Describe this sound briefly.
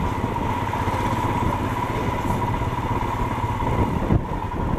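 Royal Enfield Himalayan BS6 single-cylinder engine running steadily at low speed while the motorcycle rolls slowly along, heard from on the bike.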